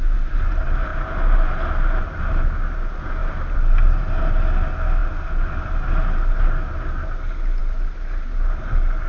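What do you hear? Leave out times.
A steady rush of river water around an inflatable raft moving down a current, with a deep rumble of wind on the microphone.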